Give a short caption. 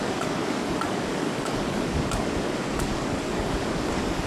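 Surf washing in a steady rush, with faint ticks scattered through it.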